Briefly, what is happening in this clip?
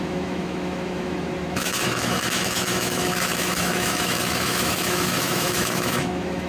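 Arc welding with a stick electrode on steel.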